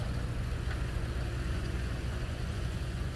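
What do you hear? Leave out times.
Diesel engines of heavy earthmoving machines, a Komatsu D20P-6 bulldozer and a dump truck, running steadily with a deep drone that swells and eases as they work.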